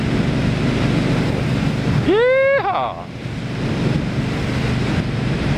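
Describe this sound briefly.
Wind rushing over a helmet-mounted microphone on a motorcycle with no windshield, with the engine running steadily underneath.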